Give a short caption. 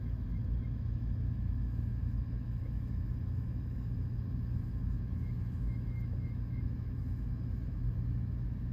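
Steady low rumble of a car driving, heard from inside the moving vehicle: engine and road noise.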